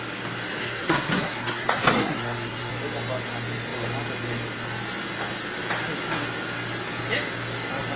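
Steady low hum and noise of commercial kitchen machinery in a dishwashing area, with a few short clatters about a half and one and a half seconds in.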